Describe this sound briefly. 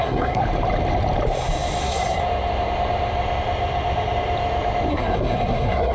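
Underwater noise picked up by a camera beside a ship's hull.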